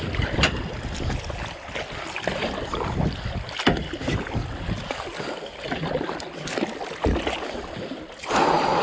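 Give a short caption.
Kayak paddle strokes splashing through pond water in quick, irregular strokes, with wind buffeting the microphone.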